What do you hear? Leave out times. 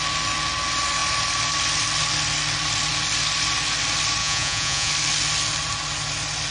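New Holland 5620 tractor's engine running steadily under load while powering a rotary mulcher through dry crop stubble. The mulcher adds a constant rushing noise.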